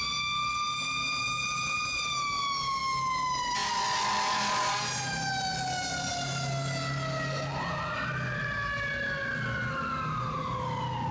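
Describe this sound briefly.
Fire apparatus sirens on an emergency response.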